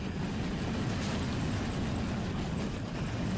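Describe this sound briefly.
City bus engine and road noise heard from inside the moving bus: a steady low drone.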